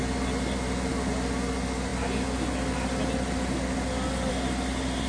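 Motorboat engine running at a steady pitch while the boat is under way.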